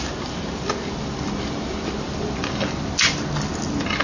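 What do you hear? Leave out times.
A person chewing a mouthful of burger.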